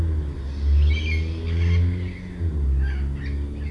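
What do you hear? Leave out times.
Birds calling in many short chirps.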